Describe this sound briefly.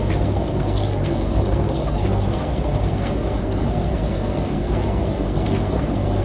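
Front-loading washing machine on its wash cycle: water sloshing as the drum tumbles the laundry, over a low motor hum that pulses evenly.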